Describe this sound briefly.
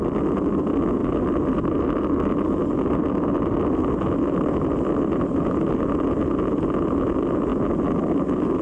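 Wind rushing over the microphone of a camera on a racing bicycle descending at speed: a steady, unbroken rushing noise, heaviest in the low end.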